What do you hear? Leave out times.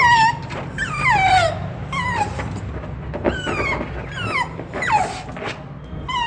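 Small dog whining in a quick run of short, high whimpers, each falling in pitch, about a dozen in all.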